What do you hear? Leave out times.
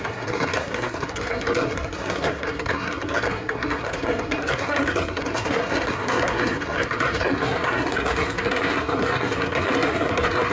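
Steam road roller engines running as the rollers drive past, a fast, even mechanical clatter and chuff from the engine's motion. The sound grows steadily louder as a roller comes close.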